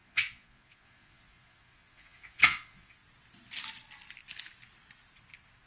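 Sharp plastic clicks from a CocoThumb push-cap opener on a young coconut as its tab is pulled and the cap is pressed to pierce the shell: one click under half a second in and a louder one about two and a half seconds in. Then a short spell of light crackling and small clicks as a straw is fitted into the cap.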